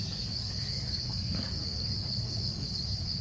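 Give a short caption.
A steady, high-pitched drone of insects runs throughout.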